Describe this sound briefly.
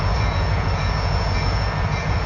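Brightline passenger train rolling slowly past: a deep, steady rumble from its diesel-electric locomotive and its wheels on the rails, with a thin high whine.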